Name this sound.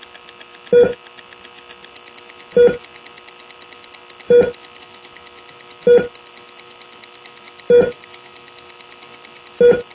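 patient monitor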